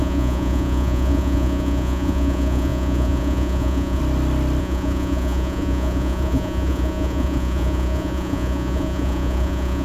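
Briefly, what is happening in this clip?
Wolfe Ridge Pro 28C log splitter's gas engine running steadily at constant speed, loud and unchanging.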